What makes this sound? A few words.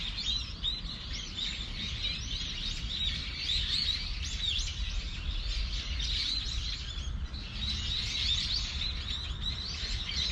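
birds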